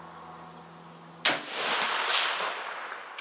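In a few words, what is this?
rifle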